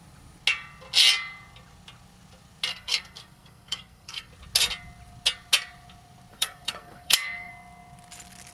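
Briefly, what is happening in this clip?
Steel solar-tracker bracket parts and a long threaded bolt clanking and clinking as they are handled and fitted. There are about a dozen sharp metallic knocks in two clusters.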